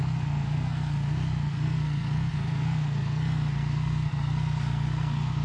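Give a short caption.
Yamaha XSR900's inline three-cylinder engine idling steadily through an aftermarket exhaust.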